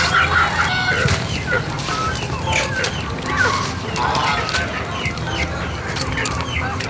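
Water poured from a metal bowl into a metal pot, splashing for about a second with a knock at the start and another near its end. Birds chirp repeatedly throughout.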